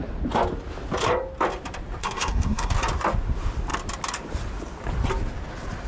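Carried fishing gear (landing net hoop, rod and plastic tackle box) knocking and rattling against each other and the rocks as the angler moves: a few sharp knocks about half a second in, then a quick run of clicks and clatter in the middle. A low wind rumble on the microphone lies under it.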